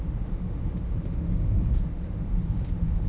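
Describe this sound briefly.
Car cabin noise while driving through a road tunnel: a steady low rumble of tyres and engine.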